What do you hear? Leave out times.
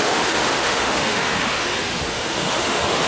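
Mediterranean surf breaking on a pebble beach.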